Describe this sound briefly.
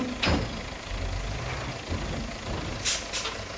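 Diesel engine of a Hyundai dump truck running as its raised bed empties soil.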